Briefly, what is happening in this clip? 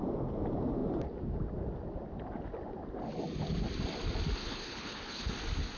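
Sea water and wind on the microphone.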